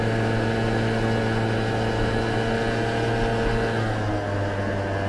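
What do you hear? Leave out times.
Vespa scooter's single-cylinder four-stroke engine running steadily while riding at road speed.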